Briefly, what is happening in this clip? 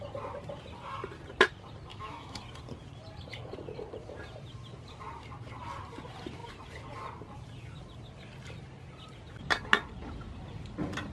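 Chickens clucking on and off, with a few sharp chops of a cleaver through raw chicken onto a wooden chopping board.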